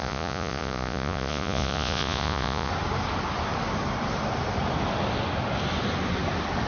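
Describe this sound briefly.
City street traffic in the rain: a steady hiss of wet road and rain with cars passing.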